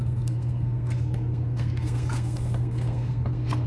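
Paper pages of a hardcover picture book handled and rustled in a few soft clicks and crinkles, over a steady low room hum.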